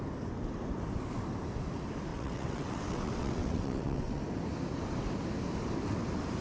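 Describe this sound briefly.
Rough surf breaking and washing over rocks, with wind buffeting the microphone: a steady rush of noise.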